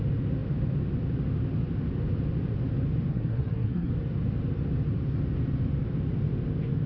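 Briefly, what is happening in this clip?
Case Puma 240 CVX tractor's six-cylinder diesel engine running steadily under way, a low drone heard inside the cab.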